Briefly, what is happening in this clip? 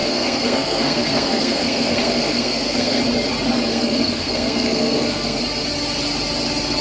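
20 HP blower-type impact pulverizer running at speed while grinding rice husk fed into its hopper. A steady, loud machine noise that holds its pitch, with several constant tones over an even rush.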